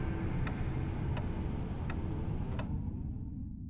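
Sharp ticks about every 0.7 s over a dense low rumbling drone. The ticks stop just under three seconds in, and the drone fades out near the end.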